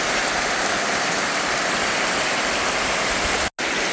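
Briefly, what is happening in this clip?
Shallow mountain creek running over cobbles: a steady rushing of water.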